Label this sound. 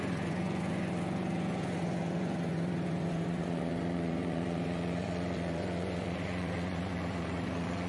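lawnmower engine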